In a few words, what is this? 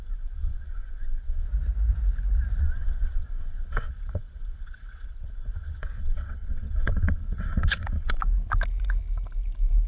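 water splashing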